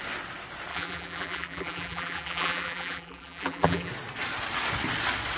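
Thin plastic wrapping crinkling and rustling in uneven bursts as it is pulled out of a cardboard box and unwrapped by hand.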